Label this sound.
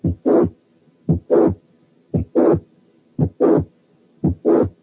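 heart murmur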